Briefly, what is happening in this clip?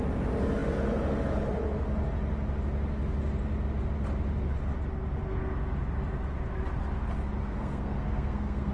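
Kenworth K200 cabover's Cummins diesel engine running at cruise, heard inside the cab over tyre and road noise.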